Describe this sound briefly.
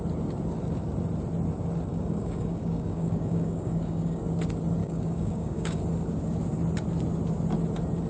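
Steady low outdoor rumble with a constant low hum underneath.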